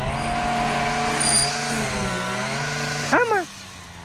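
An engine runs steadily with a constant hum, then cuts off abruptly about three seconds in, just after a short falling cry.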